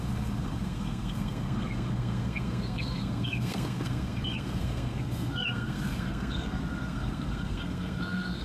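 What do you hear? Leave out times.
Steady low rumble of distant road traffic.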